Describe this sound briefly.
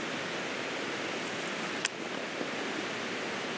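Steady rushing of a nearby river, with a few short clicks.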